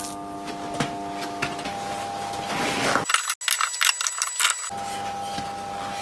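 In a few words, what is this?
wood rasp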